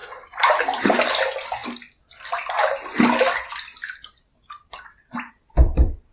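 Water splashing in two long bursts as shaving lather is rinsed off after the first pass, followed by a few light knocks.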